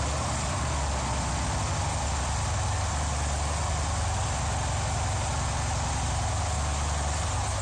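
Engine idling steadily: a constant low rumble under an even hiss.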